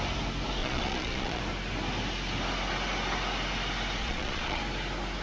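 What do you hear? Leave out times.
Self-serve car wash high-pressure spray wand blasting water against a car's body and wheel: a steady hiss of spray over a low, steady hum.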